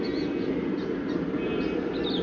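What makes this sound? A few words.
birds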